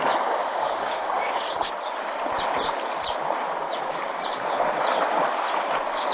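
African elephants wading and playing in a shallow waterhole: a steady sloshing wash of water with short, irregular high splashes and ticks, a few a second.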